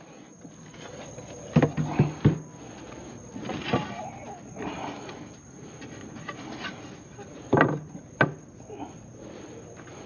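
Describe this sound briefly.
A steady high-pitched insect drone throughout, with wooden boards being handled and knocked on a wooden deck.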